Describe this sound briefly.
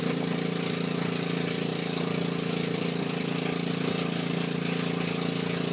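Engine of an outrigger passenger boat (bangka) running steadily under way, a constant drone that holds one pitch throughout.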